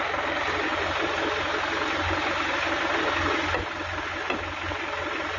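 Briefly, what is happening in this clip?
Truck engine idling steadily.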